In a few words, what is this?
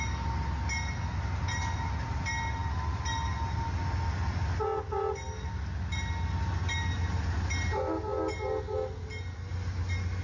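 diesel locomotive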